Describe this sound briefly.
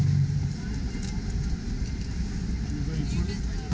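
Low steady hum of a Boeing 737-800 cabin at the gate during boarding.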